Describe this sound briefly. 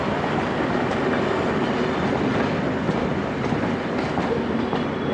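A Network Rail test train with Class 43 HST power cars passing at close range: a loud, steady rumble with wheels clicking over rail joints.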